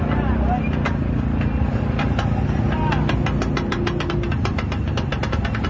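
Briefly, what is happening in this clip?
A metal spatula striking a large flat griddle (tawa) in quick, repeated clinks as minced meat is chopped and stirred. Behind it run a steady hum of street traffic with motorcycle engines and the chatter of voices.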